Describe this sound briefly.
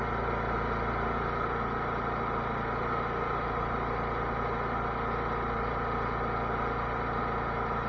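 Cub Cadet lawn tractor's engine running at a steady speed, an even hum with no change in pitch.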